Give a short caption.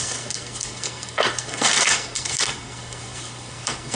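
A deck of tarot cards being shuffled by hand on a table.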